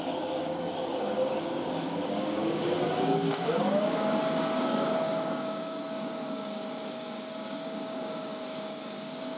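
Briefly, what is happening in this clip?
Freshly overhauled Ford Model A starter motor running free on a bench test.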